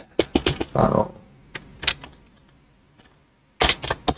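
Computer keyboard keystrokes: a few scattered key presses, then a quick run of them near the end, while moving through code in the vim text editor.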